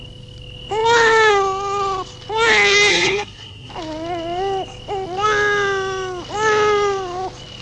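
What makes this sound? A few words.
baby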